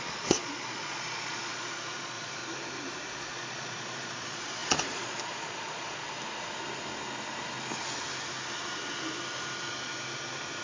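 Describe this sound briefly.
Creality Ender 3 Pro 3D printer running while laying down first-layer skirt lines, with a steady whir from its fans and motion.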